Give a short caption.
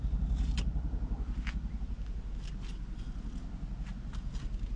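Knife cutting and scraping along a Spanish mackerel as it is filleted, a scatter of short crackling clicks, over a loud steady low rumble.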